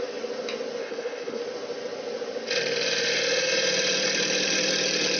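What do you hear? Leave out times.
Wood lathe running with a steady hum while a turning tool cuts the inside of a large Fijian mahogany bowl.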